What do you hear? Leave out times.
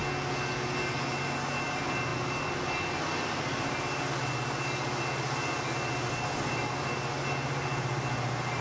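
Metra F40PHM-2 diesel locomotive passing close at speed.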